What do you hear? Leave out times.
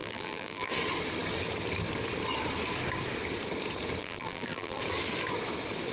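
Metal ladle stirring chicken curry as it cooks in an aluminium pot, over a steady sizzle, with scattered clinks of the ladle against the pot.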